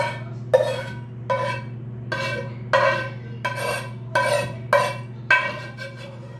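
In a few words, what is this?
pot scraping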